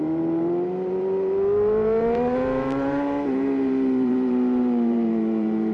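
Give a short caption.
BMW S1000RR's inline-four engine and exhaust, the note repeatedly climbing under hard acceleration and dropping as the rider shifts or rolls off between corners.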